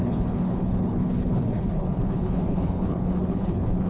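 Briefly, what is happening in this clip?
Mack five-ton truck's diesel engine running steadily at highway cruise, around 2,000 rpm, with tyre and road noise, heard from inside the cab.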